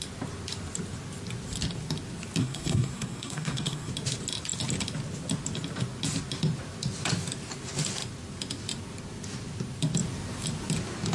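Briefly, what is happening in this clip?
Small screwdriver working a tiny screw into a model truck chassis, with the plastic parts handled by hand: faint, irregular clicks and taps in little clusters. The screw is not catching in its hole.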